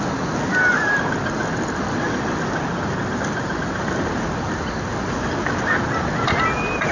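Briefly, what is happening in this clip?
Bird calls over a steady rush of wind and sea.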